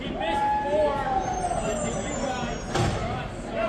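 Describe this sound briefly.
Voices calling out and talking in an echoing ice rink.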